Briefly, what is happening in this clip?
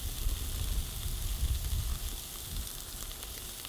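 Ribeye steaks sizzling on a hot cast iron grill grate over charcoal.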